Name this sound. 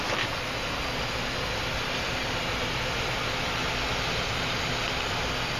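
hiss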